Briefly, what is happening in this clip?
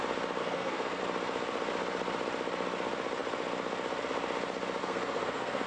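Heavy diesel tractor engine running under load as the tractor works through deep mud, steady for the first two-thirds.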